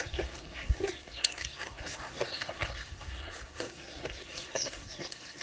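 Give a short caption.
Chickens clucking now and then.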